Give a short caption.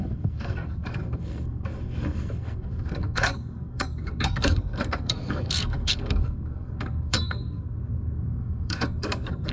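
Socket ratchet and open-end wrench tightening the steel harness bar's clamp bolts: runs of ratchet clicking, with metal tools clinking against the hardware.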